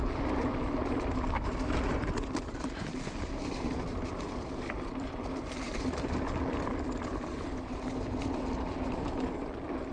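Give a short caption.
Mountain bike rolling fast down a leaf-covered dirt singletrack: a continuous rumble of knobby tyres on dirt and leaves, with frequent small knocks and rattles from the bike over bumps.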